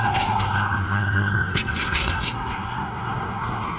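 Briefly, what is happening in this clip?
An emergency vehicle siren wailing.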